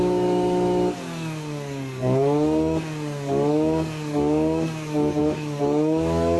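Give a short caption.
Maruyama BC32A brush cutter's 32cc two-stroke engine held at high revs.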